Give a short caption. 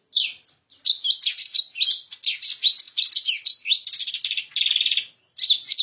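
Cucak ijo mini (a small green leafbird) singing its fighting call as a bird-lure recording.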